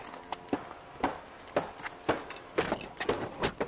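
Wooden fence boards being kicked and knocked loose: a dozen or so irregular sharp wooden knocks and cracks, coming faster and louder in the second half.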